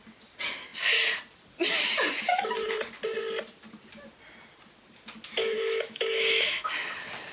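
Telephone ringback tone heard through the handset while the call is waiting to be answered: a double ring of two short steady tones, repeated about every three seconds, twice. Earlier there is a loud, short burst of noise close to the microphone.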